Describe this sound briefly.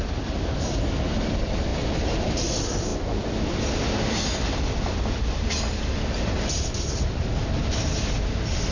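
CSX freight train passing close.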